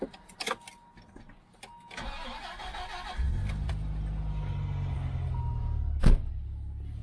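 1997 Dodge Viper GTS's 8.0-litre V10 cold-starting: a few small clicks, then the starter cranks for about a second before the engine catches, about three and a half seconds in, and runs at a high idle. A sharp knock comes near the end, after which the idle settles a little quieter.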